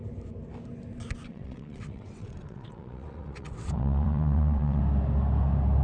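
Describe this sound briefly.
Spinning rod and reel being handled: scattered clicks, light knocks and scrapes as the rod is set in a holder.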